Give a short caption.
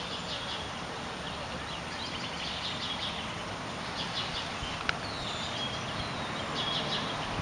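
Birds chirping in short runs of calls over steady outdoor background noise.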